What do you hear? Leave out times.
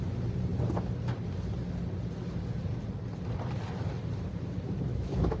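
Inside a car driving through heavy rain: a steady low rumble of the vehicle and its tyres on the wet road, with the hiss of rain on the windshield.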